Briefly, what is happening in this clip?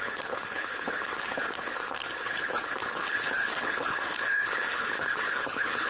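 Bicycle tyres rolling fast over a rough forest road, with a dense, irregular crackling and rattling.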